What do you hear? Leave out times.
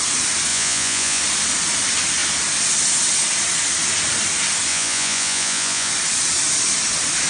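Spray gun spraying top coat onto oak kitchen cabinets: a steady hiss of air and finish that starts suddenly and holds at one level.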